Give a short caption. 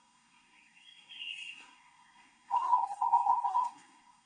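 Crossbred zebra dove (perkutut crossing) cooing.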